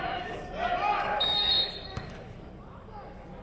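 A basketball being dribbled on a hardwood gym floor, with players' shouted calls echoing in the hall. There is a brief high squeal near one and a half seconds in, after which it quietens.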